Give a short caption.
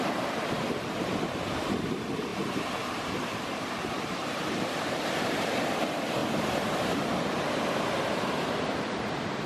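Rough sea surf washing in continuously, with wind buffeting the microphone.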